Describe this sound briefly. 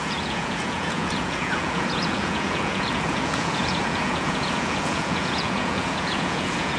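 Diesel locomotive of an approaching express train running, a steady low rumble that slowly grows louder, with scattered short bird calls over it.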